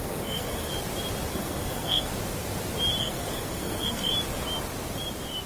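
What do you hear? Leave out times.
Outdoor ambience.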